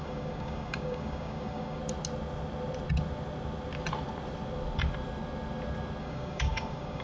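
Scattered computer mouse clicks and keyboard key presses, about a dozen at irregular intervals, a few with a duller knock, over a faint steady hum.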